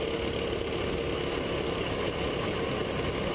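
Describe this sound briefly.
Mini sprint (Ninja kart) engine running hard at race pace, heard on board the kart. A loud steady drone whose pitch wavers a little as the throttle changes through the bends.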